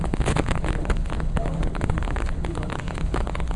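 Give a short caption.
Steady low electrical hum with dense crackling static over it.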